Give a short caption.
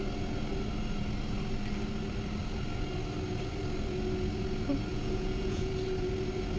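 Steady motor hum at a constant pitch, with a few faint clicks.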